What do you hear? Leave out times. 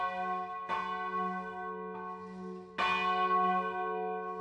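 A single church bell swinging and rung on its own.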